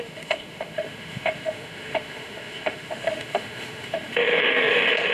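Hollow clonks of a wooden bell hung on a grazing water buffalo's neck, short and irregular, about one or two a second. A louder steady sound about a second long stops abruptly just after the start and comes again about four seconds in.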